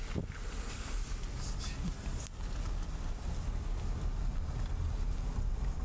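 Car driving, heard from inside the cabin: a steady low rumble of engine and tyres on wet road, with one sharp click about two seconds in.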